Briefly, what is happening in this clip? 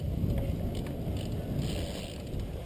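Wind buffeting a helmet-mounted camera microphone as a BMX bike is ridden at speed, with its tyres rumbling over the track and a few faint clicks.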